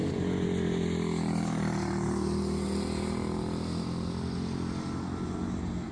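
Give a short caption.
Quarter midget race car's small single-cylinder Animal-class engine running laps.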